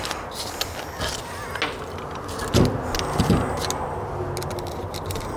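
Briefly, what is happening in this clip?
Light metallic clicks and knocks of hand tools and carburetor parts being handled on a workbench while a Rochester Quadrajet carburetor is taken apart.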